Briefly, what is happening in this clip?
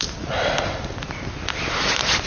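Small wood fire of split feather-stick shavings crackling, with sharp single pops scattered irregularly through, and soft rustling in between.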